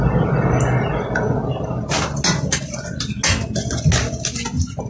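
Milk sloshing faintly in a steel pot as it is ladled. About two seconds in, a scattering of light clicks and taps starts as a güllaç pastry sheet is handled in the milk.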